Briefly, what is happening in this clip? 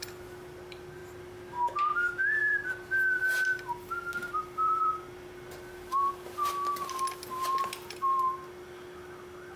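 A tune whistled in several short phrases with brief pauses between them, over a steady low hum.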